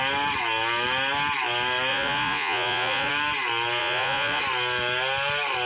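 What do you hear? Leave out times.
Stihl 070 two-stroke chainsaw running at full throttle while ripping a log lengthwise.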